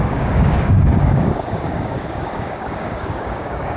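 Wind buffeting the microphone, with a stronger gust about a second in, over a steady low outdoor rumble.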